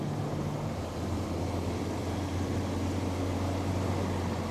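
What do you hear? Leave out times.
Car engine and tyre noise heard from inside the cabin.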